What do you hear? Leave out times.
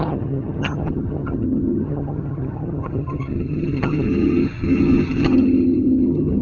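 Dirt bike engine revving up and down as it is ridden hard along a muddy trail, with scattered sharp knocks and clatter.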